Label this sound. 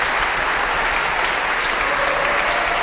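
applause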